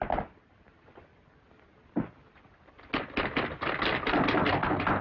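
A couple of knocks at the start and another about two seconds in, then a manual typewriter typing, with rapid key strikes from about three seconds in.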